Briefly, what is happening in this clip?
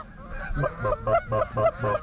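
Canada goose honking and clucking, rapid and continuous.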